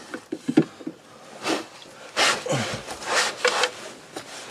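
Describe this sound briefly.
Plastic drain pipe parts being handled under a shower pan.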